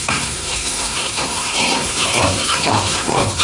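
Minced garlic sizzling in melted butter in a pan as a metal spoon stirs it, with a couple of sharp clicks of the spoon against the pan near the start. Intermittent low, voice-like pitched sounds come through the sizzle in the middle.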